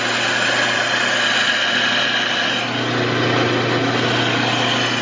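Store bulk coffee grinder running, grinding coffee beans into a paper bag: a steady motor hum under a dense, even grinding noise.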